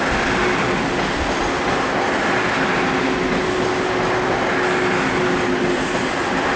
Train traveling through, Sony ECM-MS907, Sony Hi-MD MZ-RH1